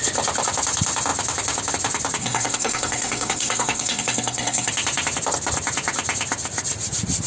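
Palms rubbed briskly together in quick back-and-forth strokes, growing fainter toward the end.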